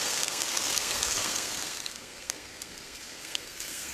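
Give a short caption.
Chicken hearts and livers frying in a pan, a steady hiss of sizzling that swells and fades in long stretches as the meat is stirred.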